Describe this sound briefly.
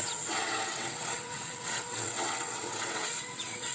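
Radio-controlled model helicopter flying aerobatics, a steady high whine from its motor and rotor blades with the level wavering as it manoeuvres.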